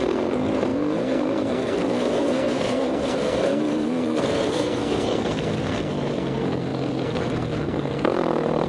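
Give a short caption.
Enduro motorcycle engine heard from on board, its pitch rising and falling constantly as the rider works the throttle and gears, with frequent knocks and rattles from the bike over rough ground.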